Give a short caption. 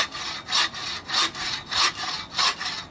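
TrailBlazer 24-inch takedown buck saw cutting through a 10-inch log.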